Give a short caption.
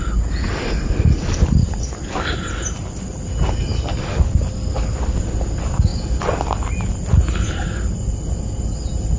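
Steady high-pitched drone of insects such as crickets, with scattered faint rustles and ticks, like steps through garden undergrowth.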